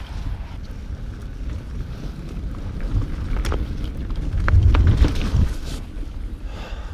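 29er mountain bike rolling over snow-covered singletrack, with wind rumbling on the microphone and the tyres and bike rattling over the ground. It gets louder about halfway through, with a few sharp knocks from the bike over bumps.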